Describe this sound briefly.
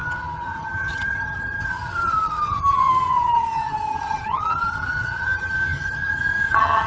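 Emergency vehicle sirens.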